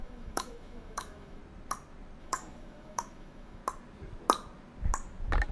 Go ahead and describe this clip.
Sound effects > Human sounds and actions
Clicking with Tongue
Click, Human, Snap